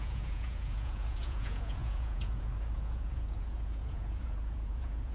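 Steady low rumble of fishing-harbour background noise, with faint voices in it.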